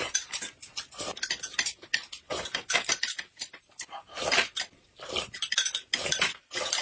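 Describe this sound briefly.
Close-miked eating sounds: wet slurping and sucking from glass cups and chewing, with small clicks of chopsticks and dishes.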